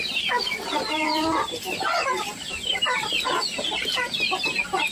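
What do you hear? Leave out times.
A flock of Indonesian village chickens (ayam kampung) clucking and cheeping.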